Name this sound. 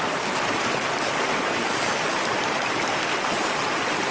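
stream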